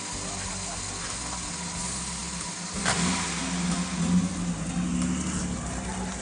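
Vintage car engine running, getting louder about three seconds in as it revs up or draws closer.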